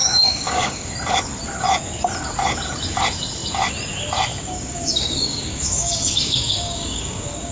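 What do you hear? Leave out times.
Kitchen knife chopping firm vegetables (carrot, potato) on a wooden cutting board: sharp taps in irregular runs.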